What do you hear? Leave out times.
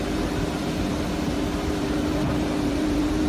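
Swift CA20-9 CNC nesting router cutting a wood panel: the spindle runs with a steady whine over a steady rushing hiss.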